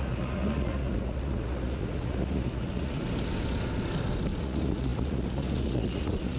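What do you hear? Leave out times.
A motorcycle cruising at highway speed: steady wind rush buffeting the microphone over the engine's drone.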